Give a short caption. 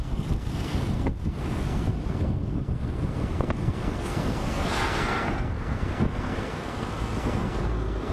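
Motorcycle riding along a town street: steady wind rumble on the handlebar-mounted microphone over the bike's engine and the passing traffic.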